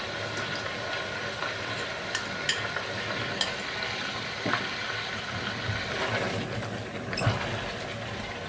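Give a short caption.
Chicken pieces sizzling in hot ghee in a steel pot as a yogurt-and-spice marinade is stirred in with a silicone spatula. There are a few light clicks of the spatula against the pot.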